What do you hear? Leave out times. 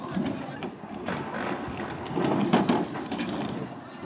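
Stunt scooter riding on a skate ramp: wheels rolling and the scooter clattering, with a string of sharp clicks and knocks. Children's voices in the background.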